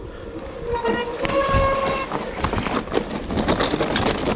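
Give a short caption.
Mountain bike rattling and clattering over rough trail ground.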